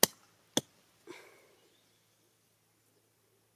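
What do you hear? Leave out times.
Small hatchet chopping into a thin wooden stick.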